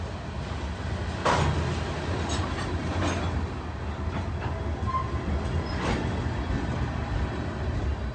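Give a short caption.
CN freight train's hopper cars and boxcars rolling past, a steady rumble of wheels on rail with occasional sharp clanks.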